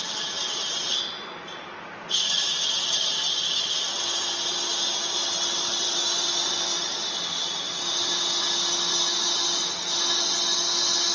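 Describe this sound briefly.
Metal lathe with its cutting tool facing a large spinning metal disc: a steady high-pitched hiss and whine over the hum of the running machine.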